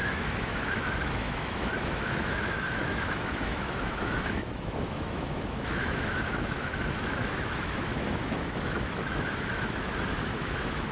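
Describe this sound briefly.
Motorcycle cruising steadily on the open road: a constant rush of wind, engine and tyre noise, with a thin steady high whine over it.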